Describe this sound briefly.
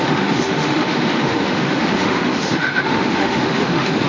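Airliner cabin noise heard from inside the passenger cabin on the landing approach: a loud, steady rush of engines and airflow with a thin steady whine.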